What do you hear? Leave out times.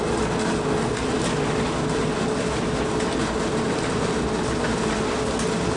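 Electric mixer motor running steadily as its beater churns thick fish-cake paste in a stainless steel bowl, with a layered mechanical hum.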